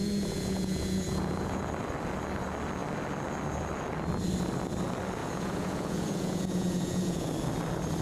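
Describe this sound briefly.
Electric motors and propellers of an FPV racing quadcopter, heard from its onboard camera: a continuous buzzing whine over rushing air, its pitch rising and falling with the throttle.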